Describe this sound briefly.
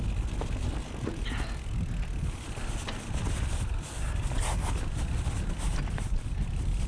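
Mountain bike riding fast down a dirt forest trail: a steady rumble of the tyres rolling over the ground and of wind on the microphone, with scattered rattles and knocks from the bike over bumps.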